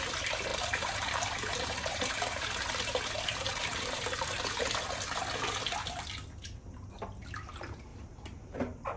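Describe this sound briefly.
Water from a tap pouring and splashing into a plastic basin already full of water.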